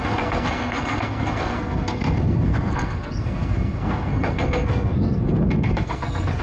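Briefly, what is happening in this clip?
Tracked hydraulic excavator at work: its diesel engine runs steadily.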